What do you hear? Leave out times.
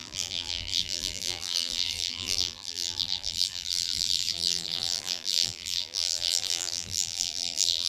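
A colony of baya weavers chattering.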